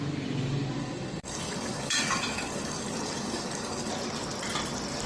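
Potato and mince curry simmering in an aluminium pot, a steady bubbling hiss, with one sharp clink about one and a half seconds in.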